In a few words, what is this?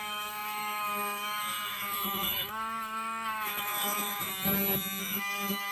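mini drill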